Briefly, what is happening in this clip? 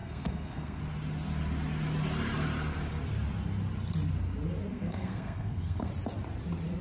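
Cardboard retail box of an Insta360 GO 2 camera being handled and opened: scattered sharp clicks and taps.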